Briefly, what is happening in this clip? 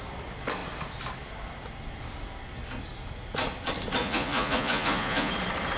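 A single sharp click.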